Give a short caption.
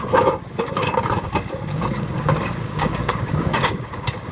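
JCB 3DX backhoe loader's diesel engine running under load while the backhoe bucket pushes and scrapes through a pile of broken rock. Stones knock and clatter against each other and the bucket again and again.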